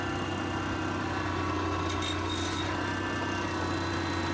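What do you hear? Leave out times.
Liebherr 962 crawler excavator's diesel engine running steadily, with hydraulic whine.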